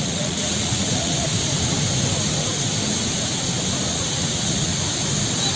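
Steady outdoor background noise with a constant hiss and low rumble, and faint distant voices.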